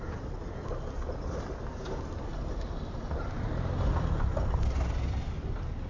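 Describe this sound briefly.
Street traffic.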